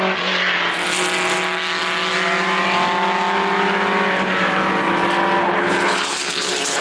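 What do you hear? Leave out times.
Several historic single-seater formula racing cars accelerating hard at high revs. Their engine notes climb in pitch and drop back at each upshift, several times over, with more than one engine heard at once.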